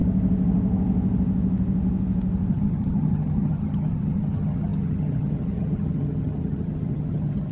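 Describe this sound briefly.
A steady low mechanical hum that slowly swells and eases in loudness.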